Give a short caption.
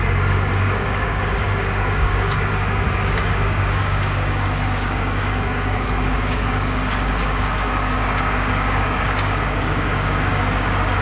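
Tractor engine running steadily under load as it drives a rear-mounted rotary tiller through ploughed soil.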